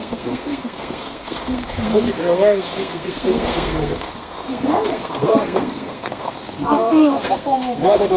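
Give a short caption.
Indistinct voices of several people talking quietly among themselves outdoors, with no clear words.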